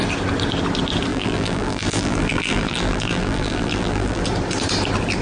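Black-capped capuchin monkey biting and chewing popped potato chips: a scatter of small, crisp crunches, with a few louder ones about two seconds in and near the end.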